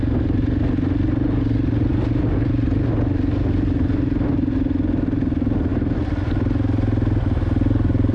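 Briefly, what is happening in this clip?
KTM 690 Enduro R's single-cylinder four-stroke engine running steadily under way on a dirt track.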